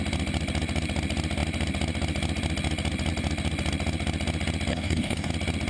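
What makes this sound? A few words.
dragster engine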